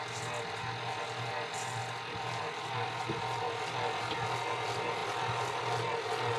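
KitchenAid Artisan stand mixer running steadily on its slowest (stir) speed, its dough hook kneading a stiff bread dough: an even motor and gear hum with a rubbing, churning noise.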